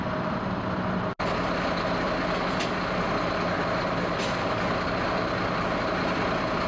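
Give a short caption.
Fire engines' diesel engines running steadily in a dense, even hum.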